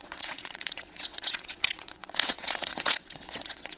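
Shopkins foil blind bag crinkling in the hands as it is torn open, a dense run of crackles.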